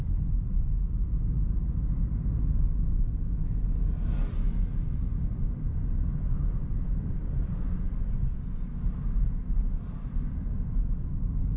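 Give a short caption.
Steady low road and engine rumble of a car driving on a city street, heard from inside the car. About six brief swells of noise come as other vehicles pass.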